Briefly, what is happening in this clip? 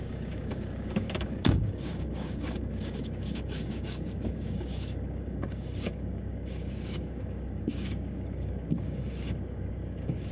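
Opel Y20DTH 2.0 four-cylinder turbodiesel idling steadily just after a cold start at minus three degrees.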